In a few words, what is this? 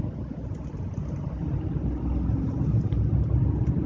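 car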